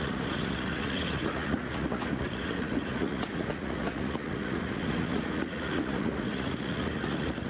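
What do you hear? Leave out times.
Diesel-hauled passenger train running along the line, heard from an open carriage window.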